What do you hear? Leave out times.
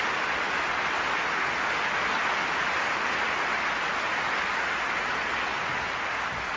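Large audience applauding steadily.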